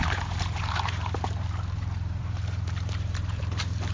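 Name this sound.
water splashing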